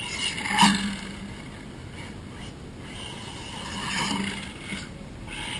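Losi Mini 8ight radio-controlled buggy driving around the garden: faint motor and tyre noise that swells about half a second in, sharpest just after, swells again in the middle and briefly near the end.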